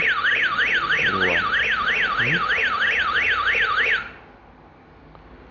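Nexxt wireless alarm hub's built-in siren sounding a fast warbling wail, about four rising-and-falling sweeps a second, triggered by a window contact sensor opening while the system is armed. It cuts off suddenly about three and a half seconds in, when the alarm is disarmed.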